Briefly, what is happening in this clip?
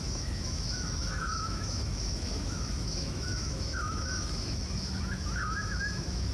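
Outdoor hillside ambience.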